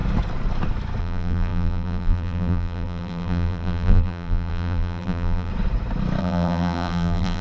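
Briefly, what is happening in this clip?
Dirt bike engine running at riding speed on a gravel track under a heavy low rumble.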